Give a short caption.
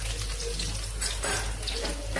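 Garlic cloves and curry leaves sizzling in hot oil in a pan, the tempering for a fish curry, stirred with a wooden spatula.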